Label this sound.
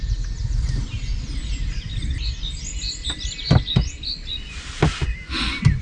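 coffee grinder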